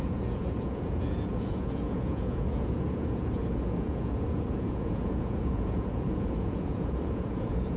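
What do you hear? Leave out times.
Steady in-flight cockpit noise of a Bombardier Global Express business jet: a low, even rumble of airflow and engines, with a faint steady hum above it.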